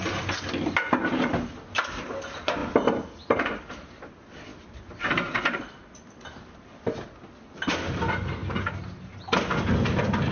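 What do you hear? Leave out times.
Wooden lectern being broken apart by hand: a long run of knocks, cracks and clatters of wood.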